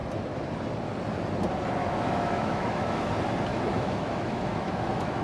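Steady cabin noise inside a two-door 2021 Ford Bronco with a hard top and factory sound-deadening, cruising on the highway at about 70 mph with the engine near 2100 RPM: a continuous drone of road, tire and wind noise reading about 68–69 dB(A) on a sound meter.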